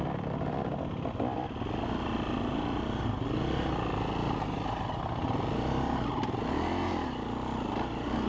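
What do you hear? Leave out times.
Enduro dirt bike engine being ridden over a rough trail, the revs rising and falling again and again as the throttle is opened and closed.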